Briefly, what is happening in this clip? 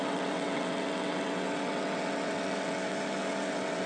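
3D-printed turbofan model engine spinning on compressed air.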